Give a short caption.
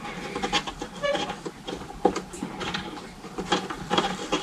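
Hands fitting a small display and its cable into a console panel.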